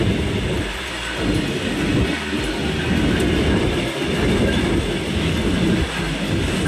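Freight train wagons rolling past at very close range: a loud, steady rumble of steel wheels on the rails.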